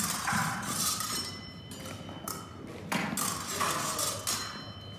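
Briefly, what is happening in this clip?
Épée blades clashing as the fencers exchange actions: a string of sharp metallic clinks, some ringing briefly, mixed with thuds of feet stamping on the floor during lunges.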